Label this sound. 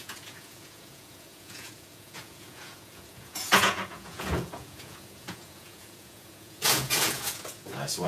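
kitchen clatter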